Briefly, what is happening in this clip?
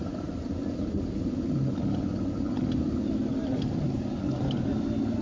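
Steady low engine hum with a few faint clicks.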